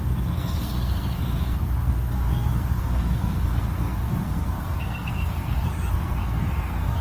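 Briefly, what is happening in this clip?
Outdoor ambience.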